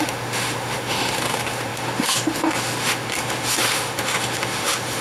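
Small paper snips cutting slits into the tabs of a sheet of patterned paper: several short, faint snips, the clearest a little over two seconds in.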